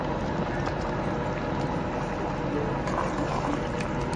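Vegetables in tomato pasta sauce bubbling and sizzling steadily in a pot, with a faint crackle, as a spatula stirs them.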